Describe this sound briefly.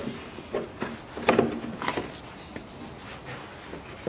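Hand work in a car's engine bay around the coolant expansion tank and its hoses: irregular clicks, knocks and clunks of plastic and metal parts being handled and fitted.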